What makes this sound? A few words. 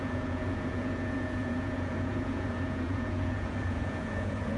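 welding machine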